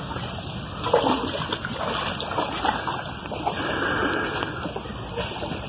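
Insects buzzing in one steady high-pitched note, with soft splashing and trickling of water around a wooden canoe and a short knock about a second in.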